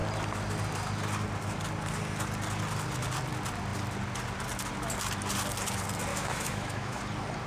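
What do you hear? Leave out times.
Pea gravel crunching and clicking under footsteps in irregular bursts, over a steady low hum.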